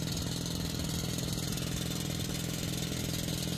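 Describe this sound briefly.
Crawler-mounted pneumatic drill rig drilling a blast hole in rock: a steady, loud mechanical noise from its engine and rock drill.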